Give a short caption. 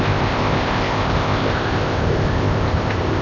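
Steady rushing noise.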